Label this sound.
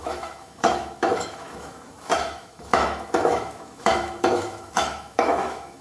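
spatula stirring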